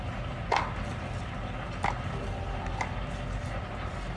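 Diced red onion being scooped by hand off a bamboo cutting board, with a sharp knock just under a second in and two lighter knocks about two and three seconds in.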